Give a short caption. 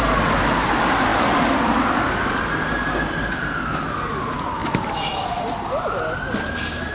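Emergency vehicle siren wailing.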